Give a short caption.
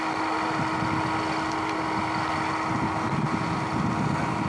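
Rail crane's engine running steadily.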